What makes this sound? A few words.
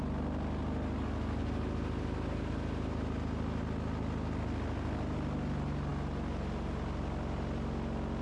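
engine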